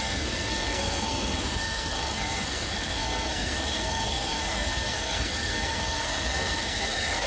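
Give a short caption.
Handheld hair dryer running steadily, blowing air over alcohol ink on paper: an even rush of air with a steady motor whine.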